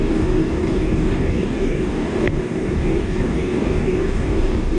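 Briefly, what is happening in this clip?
Cabin noise of a jet airliner taxiing, heard from inside the cabin: a steady low rumble from the idling jet engines and rolling gear.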